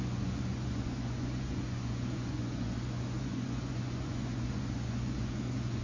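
Steady low hum of background room noise, with no distinct events.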